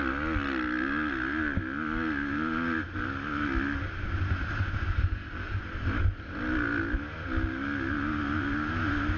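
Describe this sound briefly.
Motocross bike engine heard from on board during a lap, its pitch rising and falling over and over as the throttle is opened and closed through the track's sections.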